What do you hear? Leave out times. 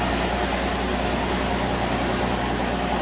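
A boat's engine running steadily as it moves through the harbour, a constant low hum with a rushing hiss of water over it.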